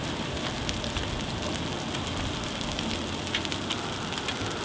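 Burning dry grass and brush crackling, a steady hiss dotted with many small sharp pops.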